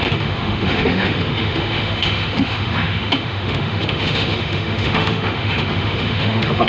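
Several sharp clicks and knocks from handling a metal oil filter canister and its parts, the loudest about two and a half seconds in, over a steady low hum.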